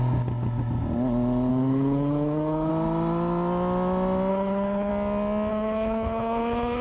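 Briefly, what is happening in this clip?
Triumph Daytona 675's three-cylinder engine through a decatted, unbaffled Arrow exhaust, ridden hard on track. The engine note climbs and falls several times as the bike accelerates and slows through the gears, with quick drops in pitch on downshifts.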